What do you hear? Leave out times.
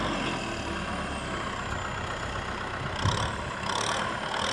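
Kubota M6040SU tractor's four-cylinder diesel engine running steadily under load while pulling a disc plough through dry ground, with a few sharp knocks along the way.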